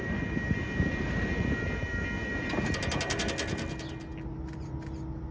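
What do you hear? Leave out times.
Freight train tank cars rolling past, wheels rumbling on the rails with steady high tones over the rumble.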